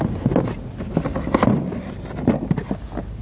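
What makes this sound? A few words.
toy packaging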